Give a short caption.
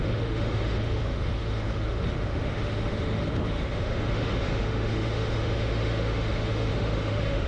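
Motorcycle engine running steadily at a constant speed, an even drone that holds one pitch throughout.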